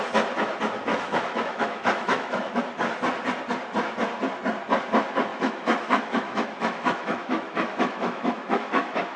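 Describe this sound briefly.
LMS Black Five 4-6-0 steam locomotive working hard with a train, its two-cylinder exhaust beating out a quick, even chuff with a hiss of steam.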